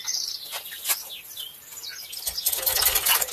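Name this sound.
plastic connectors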